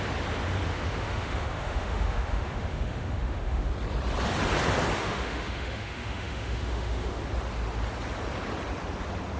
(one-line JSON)
{"title": "sounds of the seaside / pebble beach / waves lapping", "date": "2010-07-31 14:08:00", "description": "Walking down on a pebble beach to waters edge. Sound of the waves lapping.", "latitude": "50.62", "longitude": "-2.45", "altitude": "5", "timezone": "Europe/London"}